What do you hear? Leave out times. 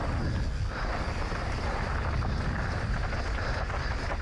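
Wind rushing over the camera microphone at riding speed on a mountain bike descent, with the steady noise of the tyres and bike on the dirt trail.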